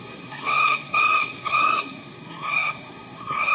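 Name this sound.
monkey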